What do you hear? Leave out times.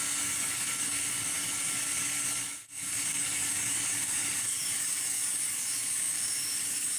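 Large sawmill band saw cutting through a sugi (Japanese cedar) log. A loud, steady noise of the blade in the wood, with a low hum under it.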